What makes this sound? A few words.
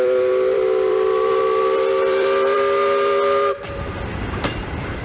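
steam whistle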